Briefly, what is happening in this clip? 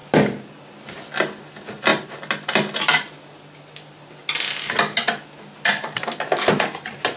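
Small metal screws being worked out of a switch-mode power supply's metal case with a screwdriver and set down, giving irregular metallic clicks and clinks of metal on metal.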